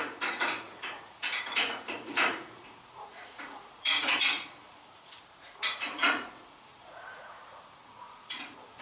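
Metal tool work on a lathe's motor and belt drive: a wrench clicking and clanking on the motor's fastenings in several short bursts of metallic clatter, the loudest about halfway through.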